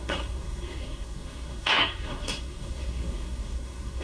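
Fly-tying thread and tools handled at the vise: a sharp click about two seconds in and a fainter one half a second later, over a low steady hum.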